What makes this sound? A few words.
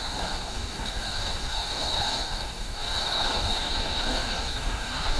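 skis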